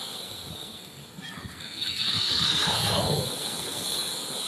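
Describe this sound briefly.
Sea waves breaking and washing up a pebble beach.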